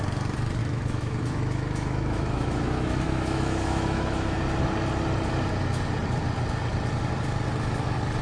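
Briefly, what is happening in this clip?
Quad bike engine idling.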